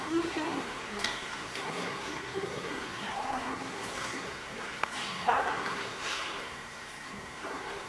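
Indistinct voices talking in a large hall, with one sharp click about five seconds in.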